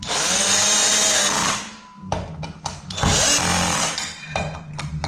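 Cordless drill driver running in two bursts, each about a second and a half, as it drives screws through a metal blind bracket. Its pitch wavers during each burst, with small clicks in the pauses between.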